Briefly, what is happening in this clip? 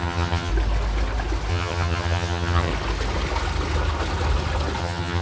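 Water pouring and splashing steadily into a koi pond from an inflow, an even rushing splash with a low rumble underneath.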